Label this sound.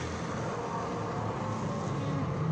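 race cars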